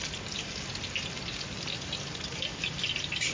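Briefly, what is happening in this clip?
Hot oil sizzling with irregular sharp crackles as vegetable fritters (cucur sayur) deep-fry.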